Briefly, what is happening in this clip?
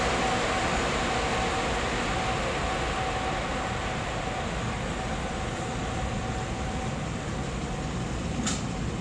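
SNCB Class 20 electric locomotive pulling away.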